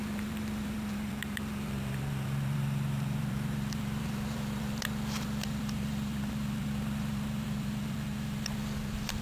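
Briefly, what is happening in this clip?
A steady low mechanical hum, like a motor running.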